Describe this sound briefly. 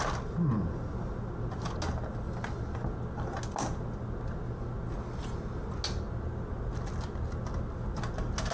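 Scattered clicks and knocks of a laptop's metal chassis and plastic parts being handled and pried apart with a screwdriver.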